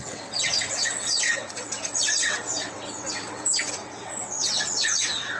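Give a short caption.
A group of mongooses giving many short, shrill, squawking calls in rapid overlapping succession, the calling of a territorial fight between mongoose groups.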